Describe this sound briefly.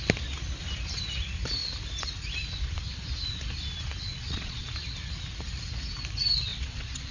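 Small birds chirping in many short, high calls, with scattered drops of rain pattering and a low background rumble.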